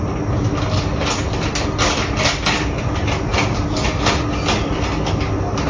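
Light, irregular clicks and knocks of kitchen work at the counter, roughly three a second, over a steady low rumble.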